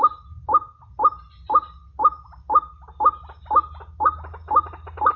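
White-breasted waterhen (ruak-ruak) calling: a steady series of short, loud notes, about two a second, edging slightly faster near the end.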